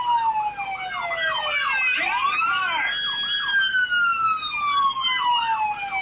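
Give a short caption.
Emergency-vehicle siren in wail mode: each cycle rises quickly, holds briefly.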